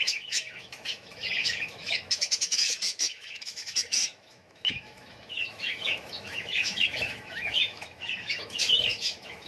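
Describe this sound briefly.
Budgerigars chirping and squawking in a dense, rapid, high-pitched chatter.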